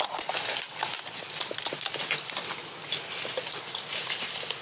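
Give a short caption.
Dry fallen leaves crackling and rustling under a macaque moving on the leaf litter.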